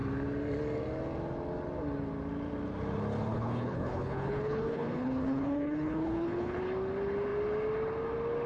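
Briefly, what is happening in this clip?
Drag-race run: the engine-swapped Mercedes-Benz V-Class van with a 585 hp AMG 4.0 L V8 biturbo and a McLaren 720S's twin-turbo V8 accelerate hard from a standing start. The engine notes climb through the gears.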